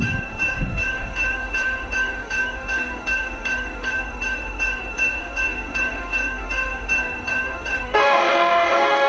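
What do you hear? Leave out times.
A loaded coal train runs by with a low, steady rumble from its diesel locomotives and cars.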